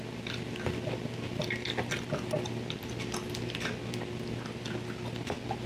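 Close-miked gum chewing: irregular soft wet clicks and smacks, with a couple of sharper clicks, over a faint steady hum.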